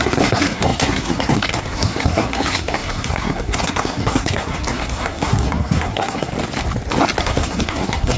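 Horses' hooves walking over a loose, rocky trail: an irregular run of clopping steps with stones knocking underfoot.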